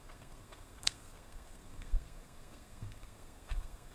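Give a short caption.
A person chewing a mouthful of pot roast, carrots and potatoes with the mouth closed, close to the microphone. Scattered soft wet clicks and smacks of the mouth come at an uneven pace, with a few low thumps.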